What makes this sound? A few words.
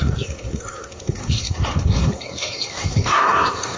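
birds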